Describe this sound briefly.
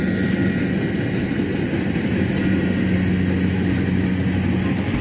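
Kubota combine harvester's diesel engine running steadily as it harvests rice, a continuous low drone.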